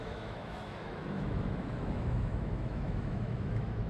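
Street traffic noise with a motor vehicle engine running close by, its low hum growing louder about a second in.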